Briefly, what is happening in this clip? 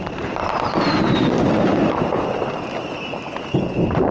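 Fireworks display: aerial shells bursting in an irregular series of sharp bangs over a constant rumble.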